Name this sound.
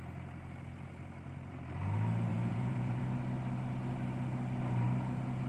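backhoe loader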